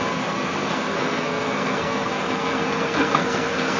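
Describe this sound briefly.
Brother MFC-L2730DW laser printer running a print job.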